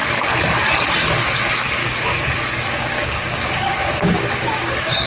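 Chicken feet simmering in sauce in a wok: a faint, steady bubbling hiss, with a single light knock about four seconds in.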